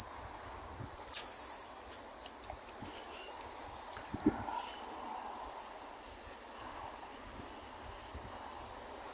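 Steady high-pitched chirring of insects, with one sharp click a little under one and a half seconds in.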